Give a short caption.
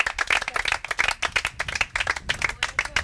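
A small group clapping and applauding.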